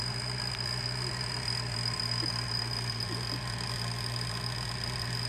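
Off-road buggy engine running steadily during a winch pull up a bank, with a steady high-pitched whine over it.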